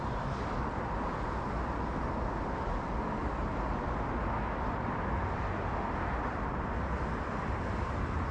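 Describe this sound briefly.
Steady city road traffic: cars running along a multi-lane road, with a constant low rumble under it.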